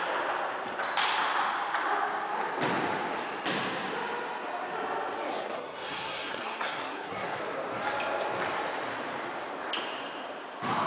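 Arms and hands striking and slapping against each other and against jacket sleeves in a fast partner blocking drill: a quick, irregular run of short slaps and thuds.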